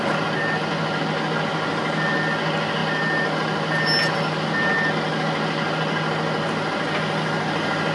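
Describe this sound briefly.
Komatsu PC200LC excavator's six-cylinder diesel engine running steadily as the machine tracks up onto a lowboy trailer. A repeating high-pitched beep.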